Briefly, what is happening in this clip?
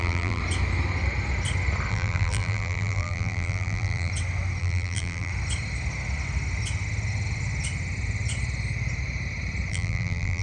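Dusk chorus of crickets and other insects.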